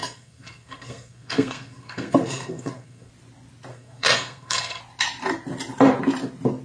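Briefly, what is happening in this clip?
Metal diamond jig bar and its hooks knocking and clinking on a wooden desktop as they are handled, in irregular light taps, a few of them with a short ring.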